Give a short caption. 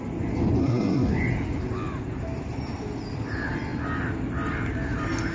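Birds calling: crows cawing repeatedly, with short thin whistles from other birds.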